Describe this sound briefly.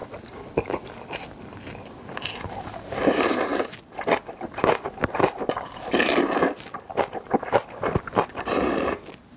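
Close-miked eating of jjamppong jjageuli, a spicy seafood noodle stew.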